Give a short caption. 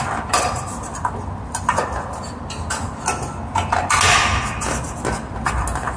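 Small metal parts of a scooter's kick-start mechanism being handled and fitted by hand: scattered light metallic clicks and knocks, with a few louder clanks.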